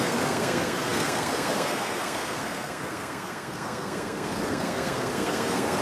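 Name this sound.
wind and water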